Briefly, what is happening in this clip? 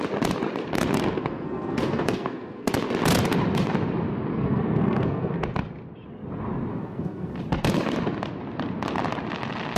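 Aerial fireworks display.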